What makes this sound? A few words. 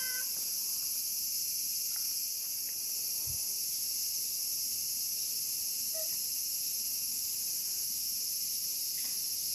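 insects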